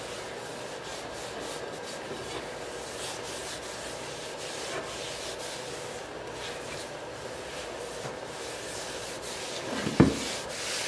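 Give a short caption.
A cloth rag rubbing tung oil varnish onto an ipe hardwood steering-wheel rim, a soft steady rubbing, with scattered light clicks and knocks as the wheel is handled and turned on the workbench.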